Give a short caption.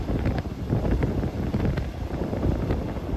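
Two-axle Class 810 diesel railbus running along the line: a steady rumble with the rattle and clatter of its wheels on the rails, and wind buffeting the microphone at the window.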